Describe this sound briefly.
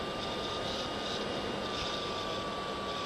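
Electric motor and propeller of an FPV model aircraft, heard from its onboard camera.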